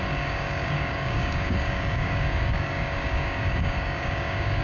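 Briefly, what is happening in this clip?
Wind rumbling on the microphone over a steady hum made of several fixed tones.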